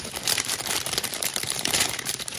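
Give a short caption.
Clear plastic toy packaging crinkling and tearing as it is handled and pulled open.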